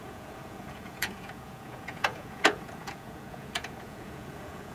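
Aiwa PX-E770 automatic turntable's return mechanism clicking and clunking, about five sharp clicks, as the tonearm lifts off the record and swings back to its rest.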